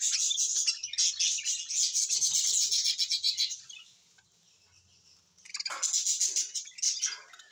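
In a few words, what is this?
budgerigar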